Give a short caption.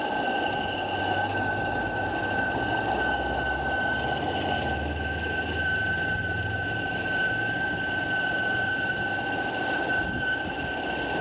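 Maxitrak 3/4-inch scale Allchin live-steam traction engine, gas-fired through a single-flue burner, running under steam: a steady hiss with a high, even whistling tone.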